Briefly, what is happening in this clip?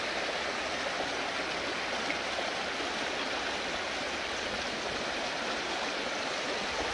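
Shallow river rushing and splashing over rocks in small rapids, a steady flowing sound.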